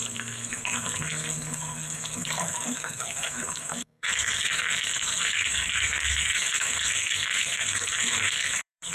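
Chicken pieces deep-frying in hot oil in a kadhai: a steady sizzle with fine crackling. It gets louder about three and a half seconds in and cuts out briefly twice.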